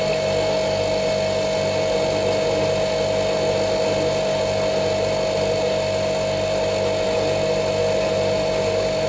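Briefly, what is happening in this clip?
Refrigerator running with a steady hum: one clear mid-pitched tone over a lower, even drone.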